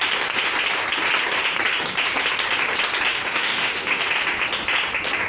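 A crowd applauding: a dense, steady patter of many hands clapping that cuts off near the end.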